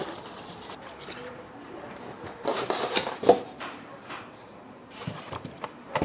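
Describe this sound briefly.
Unboxing handling sounds: cardboard and polystyrene foam packing shifting under the hands.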